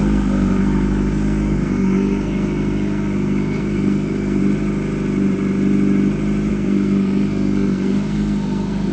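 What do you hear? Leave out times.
Kawasaki ZX-25R's 250 cc inline-four engine running steadily at idle while it warms up, heard through a DX Generation GPR aftermarket exhaust.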